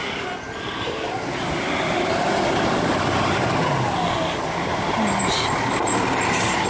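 Hoboken ladder fire truck driving past close by, its diesel engine getting louder as it approaches, with a short sharp burst about five and a half seconds in.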